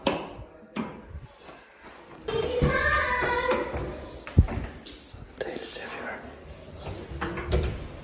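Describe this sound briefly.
Interior doors being pushed open and shut in a small tiled room.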